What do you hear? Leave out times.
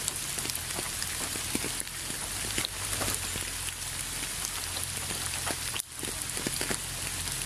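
Steady rain falling, a dense even patter, with a few brief dips in level.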